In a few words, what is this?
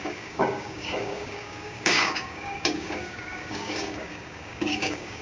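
spatula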